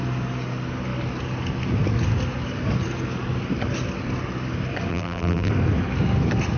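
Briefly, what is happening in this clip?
Steady low motor-vehicle rumble with a constant hum, on a city street, with a few short noisy swells.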